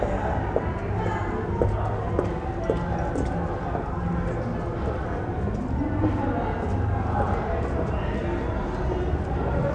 berlin, friedelstraße: vor bar - the city, the country & me: in front of a bar
the city, the country & me: september 10, 2011